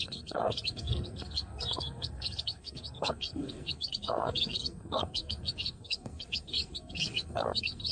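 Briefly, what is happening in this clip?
Chicks peeping non-stop in quick high chirps, with short clucks from the mother hen scattered throughout.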